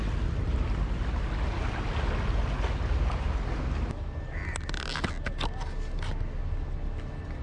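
Wind buffeting the microphone. It stops abruptly about four seconds in and is followed by a few sharp clicks and crackles as a clear plastic soft-lure pack is handled.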